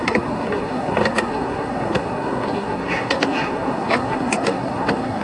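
Irregular light clicks and taps of plastic interior trim being worked into place by hand around the front seat base of a 1988 Austin Maestro, several pieces knocking against each other as they are lined up.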